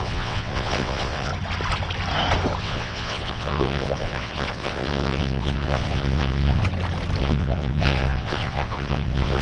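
Steady rushing of wind and water past a kite hydrofoil board while riding, with scattered small splashes.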